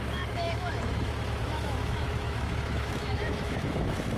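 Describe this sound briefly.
John Deere tractor's diesel engine running steadily while pulling a grain drill, heard from the operator's seat.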